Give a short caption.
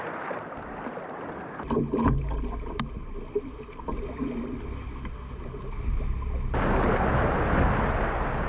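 Kayak paddling through fast river current, with water splashing along the hull and a few sharp paddle strokes.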